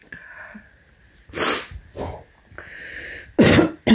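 A woman crying: short sniffs and catches of breath, then a louder cough-like sob near the end.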